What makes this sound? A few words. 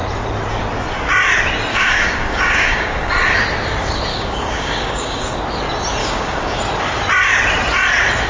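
crow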